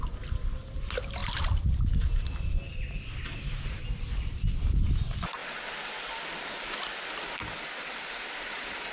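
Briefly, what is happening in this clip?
Lakeside outdoor ambience.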